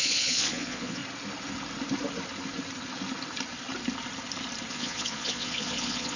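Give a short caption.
Water running from a tap into an operating-room sink.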